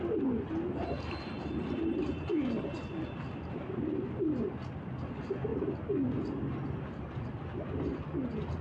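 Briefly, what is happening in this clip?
Domestic pigeons cooing, a steady run of short, low calls from several birds overlapping one another.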